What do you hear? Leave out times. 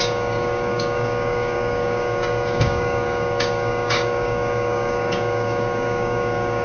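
A steady electrical hum made of several even, unchanging tones, with a few faint short clicks scattered through it.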